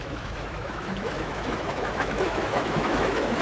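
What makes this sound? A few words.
waves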